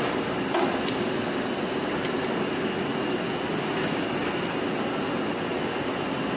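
Steady mechanical rumble and hiss, with one sharp clank about half a second in.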